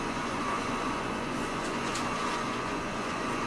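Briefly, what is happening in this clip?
Steady background hum of room noise with a thin, steady whine running through it, and a few faint clicks.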